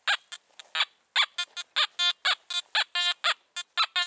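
Anfibio Multi metal detector giving its target tones: a rapid run of short, buzzy beeps, about three to four a second, as the coil sweeps over foil from a cigarette pack, which it identifies as 20.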